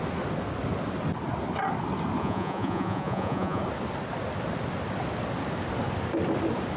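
Steady rush of a river running over rocks, with a single short click about one and a half seconds in.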